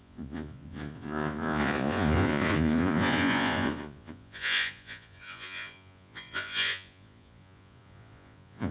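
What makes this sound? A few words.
rubbing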